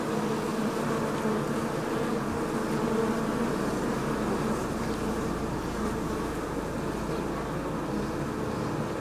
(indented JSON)
{
  "title": "Beehives at Byeonsan",
  "date": "2017-05-05 10:00:00",
  "description": "Man-made beehives at ground level within Byeonsan National Park",
  "latitude": "35.64",
  "longitude": "126.58",
  "altitude": "61",
  "timezone": "Asia/Seoul"
}